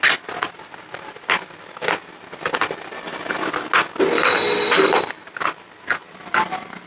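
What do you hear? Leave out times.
Close-miked chewing of hard dried clay: an irregular run of sharp crunches and crackles.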